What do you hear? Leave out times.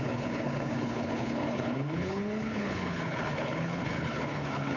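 Van's RV-7 light aircraft's piston engine and propeller drone steadily in the cockpit on landing approach, with wind hiss.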